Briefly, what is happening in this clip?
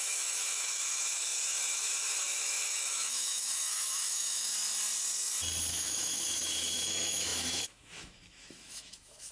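Table saw and Makita circular saw ripping laminated veneer lumber (LVL). It runs as a series of separate cuts, the sound changing abruptly from one to the next.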